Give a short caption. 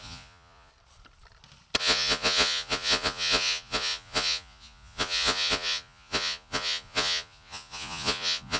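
Paintball markers firing.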